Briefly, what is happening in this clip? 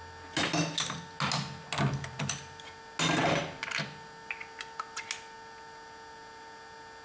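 Metal lathe winding down to a stop after being switched off.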